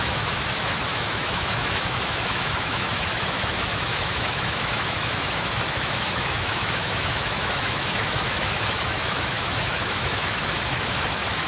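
River water flowing steadily over a shallow bed: an even, unbroken rushing hiss.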